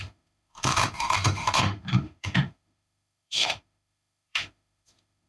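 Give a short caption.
Plastic toy fruit and vegetable pieces being cut and handled on a wooden cutting board: a string of short plastic clicks and knocks.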